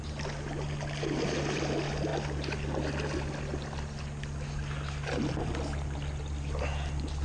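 A hooked fish thrashing and splashing at the surface close to the bank as the line is reeled in on a spinning reel, with louder bursts of splashing about a second in and again about five seconds in. A steady low hum runs underneath.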